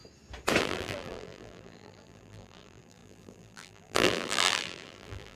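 Two aerial firework shells bursting, about half a second in and again about four seconds later, each a sudden bang trailing off over about a second, with a few faint distant pops in between.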